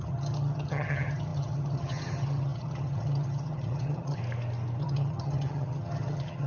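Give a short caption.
A steady low hum under an even hiss like running water, with a few faint ticks, starting abruptly just after a brief dropout.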